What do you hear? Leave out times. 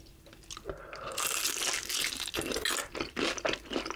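Close-miked biting and chewing of a crispy, spicy-coated fried chicken leg, the crust crunching and crackling in quick dense clicks.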